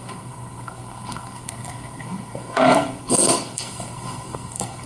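A fork working through pasta in a bowl: faint small clicks, then two brief, louder scrapes close together about three seconds in.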